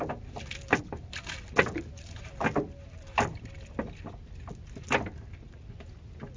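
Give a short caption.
Cast net being handled on the deck of a wooden boat: irregular sharp clicks and knocks as the weighted net and catch are shifted over the boards.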